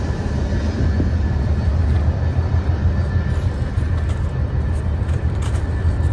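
Low, steady rumble of a freight train moving away after passing.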